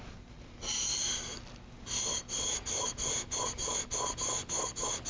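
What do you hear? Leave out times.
Plane blade honed on a waterstone in a jig.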